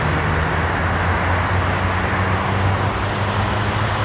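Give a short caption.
Jet engines of a widebody twin-jet airliner landing and rolling out on a wet runway: a steady, even rushing noise over a low hum.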